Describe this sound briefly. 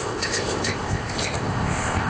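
Thread tap being turned slowly by hand with a wrench into a stripped bolt hole in a lawn mower cylinder head, cutting new threads.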